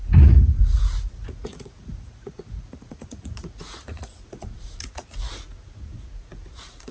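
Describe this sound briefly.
Typing on a 14-inch M1 Pro MacBook Pro's built-in keyboard: scattered soft key clicks throughout.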